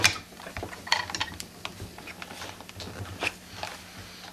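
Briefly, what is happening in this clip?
Irregular clicks, taps and scrapes of a wooden-handled steel tool working a heavyweight copper strip against a wooden forming jig, bending the copper by hand into a lion-shaped cookie cutter. A steady low hum runs underneath.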